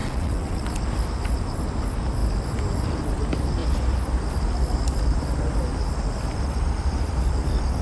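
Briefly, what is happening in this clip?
Insects chirping in a fast, even, high-pitched pulsing rhythm over a steady low outdoor rumble.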